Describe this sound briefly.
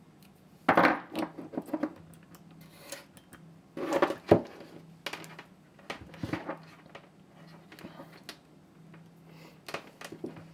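Samsung SDI ICR18650-22E 18650 lithium-ion cells being handled and set down on a tabletop, knocking and clinking against each other.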